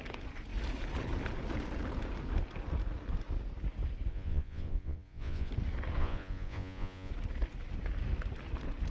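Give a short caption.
Wind buffeting an action camera's microphone as a mountain bike rolls along a dirt and gravel track, with tyres crunching and the bike rattling over small stones.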